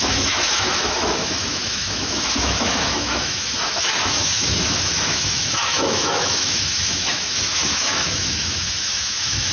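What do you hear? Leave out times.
Pressure washer jet spraying a car body.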